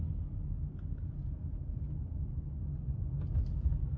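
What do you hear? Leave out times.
Road noise inside a moving car: a steady low rumble of engine and tyres on wet pavement.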